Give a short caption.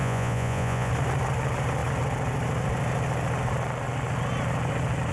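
Piper Pawnee C crop-duster's six-cylinder Lycoming piston engine idling steadily on the ground, just after starting, with the propeller turning.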